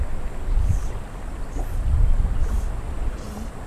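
Outdoor ambience: a low, uneven rumble of wind on the microphone, with a high, faint insect chirp repeating about once a second.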